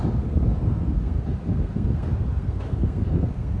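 Steady low rumble of air buffeting the microphone, with a few faint strokes of chalk writing on a blackboard.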